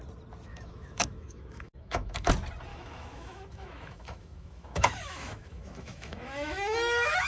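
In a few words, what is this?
machinery and goats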